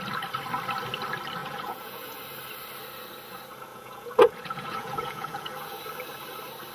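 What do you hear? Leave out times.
Scuba divers breathing underwater through their regulators.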